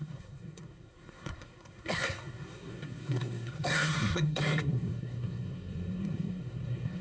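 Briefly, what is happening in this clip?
Automatic car wash spray starting up against the car, heard from inside the cabin.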